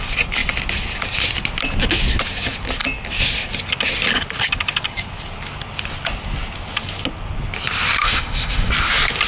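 Handling noise from a handheld camera carried across a grassy slope: irregular rustling, scraping and small clicks, the sharpest about three and a half and seven and a half seconds in, over a low rumble.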